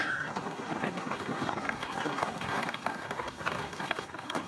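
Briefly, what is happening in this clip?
A herd of goats and sheep running down a wooden slatted ramp, many hooves clattering on the boards in a dense patter.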